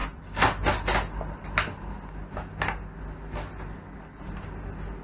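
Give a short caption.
Stiff clear plastic blister packaging being pried open and pulled away from its card backing: irregular sharp crackles and snaps in clusters, with softer handling rustle between.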